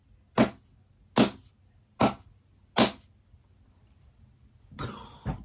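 A man's slow clap: five single hand claps, evenly spaced a little under a second apart, then stopping.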